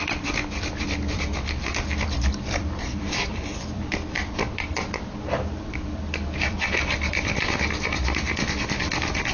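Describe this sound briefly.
Plastic tool scraping pressed eyeshadow powder out of a makeup palette's pans, quick rasping strokes in runs with short pauses, the crumbled powder falling into a glass dish.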